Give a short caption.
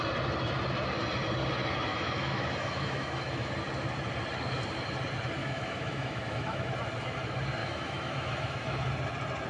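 Changfa tracked rice combine harvester running steadily while harvesting, a constant engine and machinery drone. It grows gradually fainter as the machine moves away.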